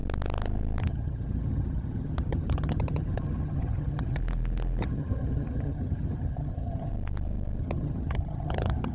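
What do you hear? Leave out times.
Indoor go-kart engine heard from an onboard camera on the kart, running under throttle, its pitch rising and falling through the corners over a heavy rumble. Occasional sharp knocks come through now and then.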